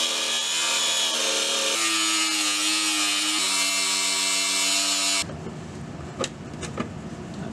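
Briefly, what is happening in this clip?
Milwaukee cordless angle grinder with a cut-off wheel cutting through the steel driveshaft centre support carrier, its whine dipping in pitch a few times as the wheel bites.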